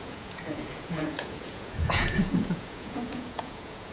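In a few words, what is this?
clicks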